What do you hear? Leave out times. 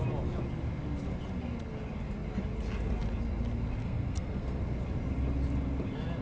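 Coach bus heard from inside the passenger cabin while driving.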